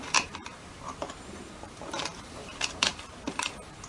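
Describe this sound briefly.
Flat-blade screwdriver scraping and clicking against the metal of an OMC Cobra lower unit's gearcase as it pries at the water passage plate, which is stuck down with a silicone-like compound.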